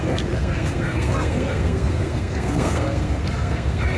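Indistinct background voices over a steady low rumble.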